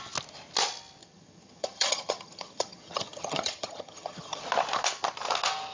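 A string of sharp, irregular plastic clicks and clacks from handling and working a non-electric airsoft rifle after loading it, the loudest about half a second in.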